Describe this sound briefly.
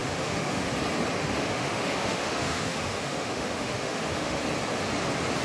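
Sea surf breaking and washing up a sandy beach.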